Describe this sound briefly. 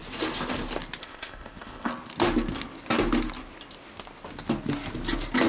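Firewood crackling and popping in a small wood-burning camp stove.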